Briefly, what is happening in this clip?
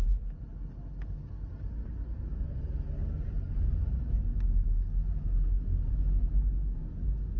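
Low rumble of a car driving, engine and road noise heard from inside the car.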